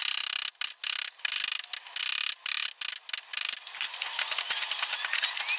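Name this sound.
chisel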